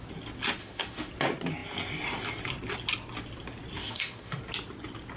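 Close-miked chewing and wet lip smacking while eating sauce-covered chicken wings, with a scattering of sharp smacks, the loudest about a second in.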